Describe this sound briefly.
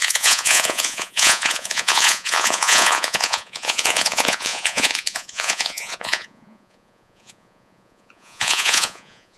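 Foil trading-card pack wrappers being torn open and crinkled by hand, in several bouts of rustling with short pauses.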